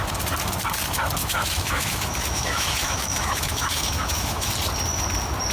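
Footsteps crunching and rustling through a thick layer of dry fallen leaves, a quick irregular run of crackles that is busiest in the first few seconds.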